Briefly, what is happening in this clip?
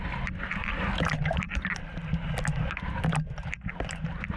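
Water sloshing and slapping against a floating dome camera housing bobbing on the pool, heard as a dense run of small knocks and clicks over a low rumble.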